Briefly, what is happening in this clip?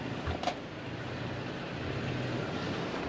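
Toyota Tacoma pickup's engine running with a steady low hum as the truck drives on a rocky off-road trail.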